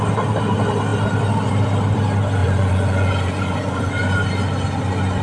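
Caterpillar D6R XL crawler bulldozer running steadily under way: a low diesel engine drone over the rough clatter of its steel tracks, without letting up.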